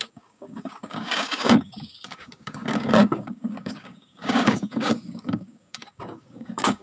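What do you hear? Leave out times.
Irregular scraping, rustling and knocking as a plastic jerrycan is handled and cord is threaded through holes to lash its cut flap shut, the can shifting against wooden boat planks.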